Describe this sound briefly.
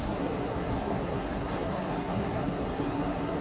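Front-loading washing machine running with a steady hum.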